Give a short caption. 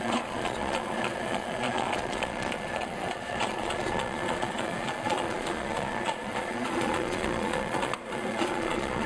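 Sanches Blanes metal shaper running, its ram stroking back and forth with a rhythmic clatter of fine clicks and a low repeating pulse over a steady high whine from the drive.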